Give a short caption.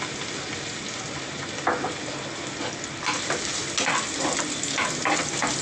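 Chopped shallots sizzling in hot sesame oil in an aluminium pressure cooker, a steady hiss.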